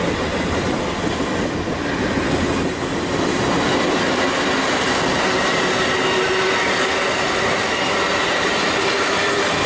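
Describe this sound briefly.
Amtrak stainless-steel passenger cars rolling past on the rails, a steady loud running noise.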